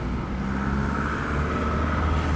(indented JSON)
{
  "title": "berlin: weigandufer - A100 - bauabschnitt 16 / federal motorway 100 - construction section 16: combined heat and power plant",
  "date": "2014-01-22 17:35:00",
  "description": "steam exhaust of the combined heat and power plant\nthe motorway will pass about 350 m east of this place\nthe federal motorway 100 connects now the districts berlin mitte, charlottenburg-wilmersdorf, tempelhof-schöneberg and neukölln. the new section 16 shall link interchange neukölln with treptow and later with friedrichshain (section 17). the widening began in 2013 (originally planned for 2011) and shall be finished in 2017.\nsonic exploration of areas affected by the planned federal motorway a100, berlin.\njanuary 22, 2014",
  "latitude": "52.48",
  "longitude": "13.45",
  "timezone": "Europe/Berlin"
}